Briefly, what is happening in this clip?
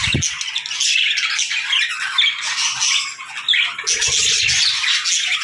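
A flock of budgerigars chattering, chirping and squawking all at once in a dense, unbroken din, with a few soft low thumps now and then.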